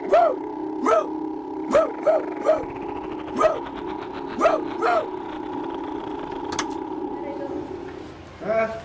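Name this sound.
barking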